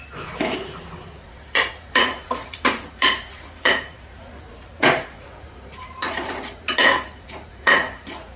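Steel spoon scraping and tapping against the base and sides of an aluminium pressure cooker while whole spices are stirred in hot oil: a run of sharp, irregular clicks and knocks, several a second at times.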